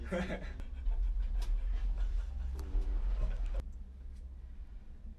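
Low rumble inside a moving gondola cabin, ending sharply about three and a half seconds in, with brief voices over it.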